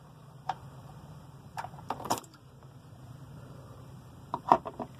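A few scattered clicks and knocks from handling the plastic oil drain pan and parts under the truck during an oil change, with the loudest near the end, over a low steady hum.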